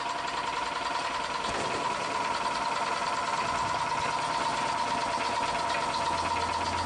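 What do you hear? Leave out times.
Scratch-built single-cylinder oscillating model steam engine running fast on residual steam with its regulator wide open and the burner off: a rapid, even beat of exhaust puffs that grows steadily louder.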